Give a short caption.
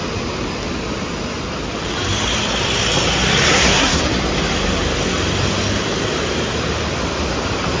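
Street traffic on a city road, with cars and motorbikes passing.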